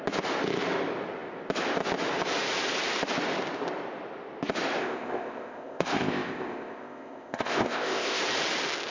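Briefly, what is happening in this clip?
Firework display from cake batteries: aerial bursts going off in quick succession, each bang trailing off in a long echo.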